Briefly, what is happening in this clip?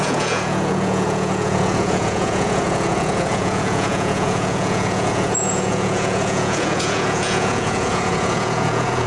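Pickup truck engine running steadily while the truck backs an equipment trailer in.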